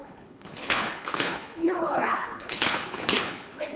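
A group of children and adults clapping together in a steady rhythm, two claps at a time, with a pause between the pairs in which a single child says a name.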